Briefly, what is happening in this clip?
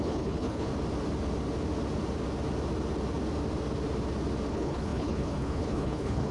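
Cummins ISC inline-six diesel of a 2002 Blue Bird 40-ft transit bus running under way, heard from inside the passenger cabin as a steady drone with road noise.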